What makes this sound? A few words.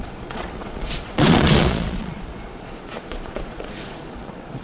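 breakfall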